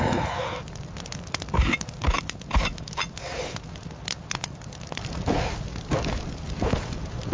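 Campfire of burning logs crackling, with scattered sharp pops and a few low thuds about one and a half to two and a half seconds in. A louder rush of noise dies away about half a second in.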